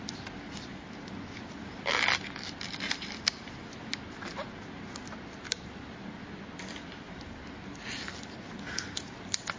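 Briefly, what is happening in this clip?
Scattered small clicks and rustles of gloved hands working a latex rubber dam and its clamps between the teeth.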